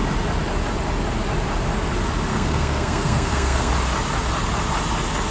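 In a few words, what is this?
engine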